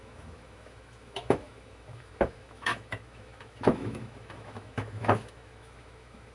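A sheet of watercolour paper being pressed and slid flat by hand on a tabletop: about five separate light taps and knocks spaced over several seconds, over a faint low hum.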